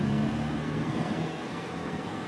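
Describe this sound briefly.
Jeep Wrangler JL with a near-straight-through exhaust running while driving in fresh snow.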